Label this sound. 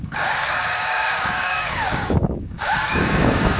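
chainsaw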